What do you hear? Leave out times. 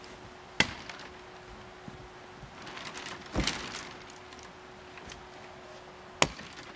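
Phantom Bevel Jersey-pattern axe with a 3.5-pound head limbing a felled white ash: about ten sharp chops into branches, coming at uneven intervals. Softer rustling of brush and branches comes between the chops.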